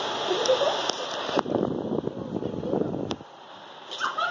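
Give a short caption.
Honeywell tower fan running with a steady airy hiss.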